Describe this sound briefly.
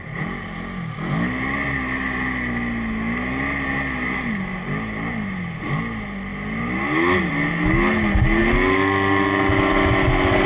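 Yamaha Phazer snowmobile engine running under a varying throttle, its pitch rising and falling.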